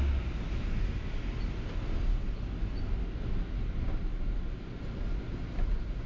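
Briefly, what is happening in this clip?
Inside a moving London bus: steady low engine and road rumble.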